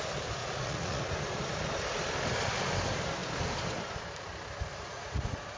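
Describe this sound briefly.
Hattat tractor's diesel engine running steadily under load while pulling a moldboard plow through the soil.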